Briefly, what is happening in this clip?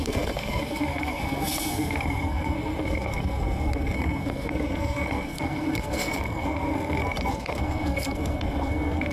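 A mountain bike rolling along a road, with steady wind and tyre rumble.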